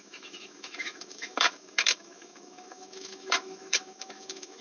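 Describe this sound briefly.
Light, irregular clicks and taps of kitchen utensils and containers handled on the counter while raw chicken breasts are seasoned with salt and pepper and stuffed with Oaxaca cheese.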